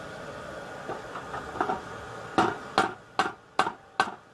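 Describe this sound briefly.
Forging hammer striking hot knife steel on a homemade anvil.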